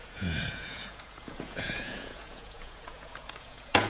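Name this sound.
knock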